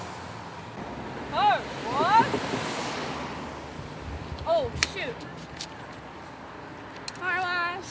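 Cars passing on the road, tyre and engine noise swelling and fading, with a second pass about two and a half seconds in. Short rising-and-falling shouts from people break in about one and a half and four and a half seconds in, and a wavering call comes near the end.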